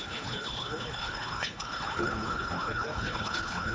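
Emergency vehicle sirens wailing together: one in a fast yelp sweeping up and down about four times a second, another holding a steady high note from about a second in. A single sharp click sounds partway through, over a low rumble.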